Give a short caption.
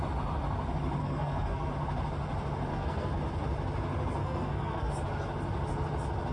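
Steady running noise inside a moving passenger train: a low engine hum under the rumble of the wheels on the rails, unchanging throughout.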